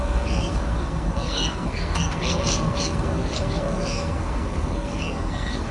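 Small birds chirping: a scattered series of short, high chirps, thickest in the first half, over a steady low background rumble.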